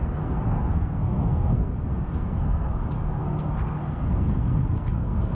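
Wind rumbling on the camera microphone: a loud, uneven low rumble without a steady pitch, with a brief handling knock near the end.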